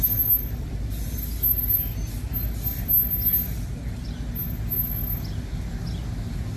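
Engines of classic cars and trucks rumbling steadily as they roll slowly past in a line.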